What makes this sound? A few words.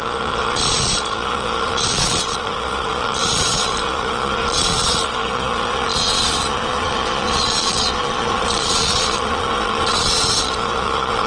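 grinding wheel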